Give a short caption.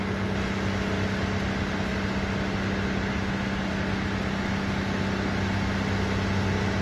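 Diesel engines of a Loram SBC-35 shoulder ballast cleaner running as the rail maintenance machine creeps past: a steady low drone that grows a little louder as it draws nearer.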